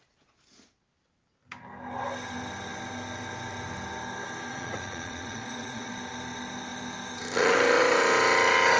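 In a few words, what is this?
disc sander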